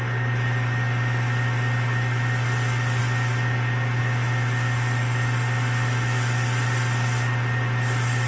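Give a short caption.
Metal lathe running steadily while turning a C630 bronze bar.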